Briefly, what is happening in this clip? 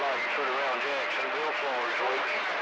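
CB radio receiver on channel 28 picking up skip.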